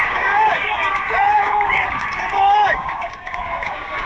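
Excited shouting in celebration of a goal, with three loud, high-pitched yells about half a second, one and a half seconds and nearly three seconds in, over a steady haze of outdoor noise.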